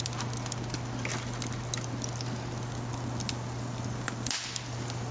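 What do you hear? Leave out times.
Wood fire crackling and popping under a cast-iron pot, with sharp irregular pops throughout.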